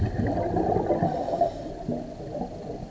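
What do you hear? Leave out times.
Scuba diver's breathing through a regulator, heard underwater.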